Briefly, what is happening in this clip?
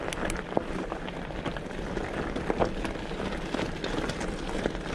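Mountain bike tyres crunching over loose gravel and stones, with many small clicks and knocks as the bike rattles over the rough track.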